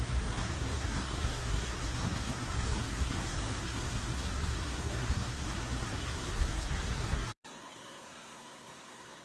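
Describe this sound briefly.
Steady loud rushing noise with a deep rumble underneath.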